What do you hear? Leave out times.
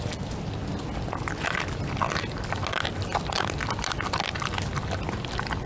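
A husky–pit bull mix dog chewing a raw chicken, with sharp crunches of bone.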